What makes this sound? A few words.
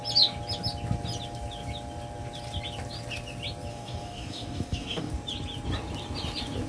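chicks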